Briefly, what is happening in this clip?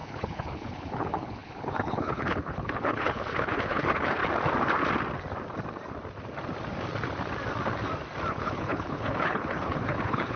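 Sea surf washing up and running back on a sandy beach, with wind buffeting the microphone.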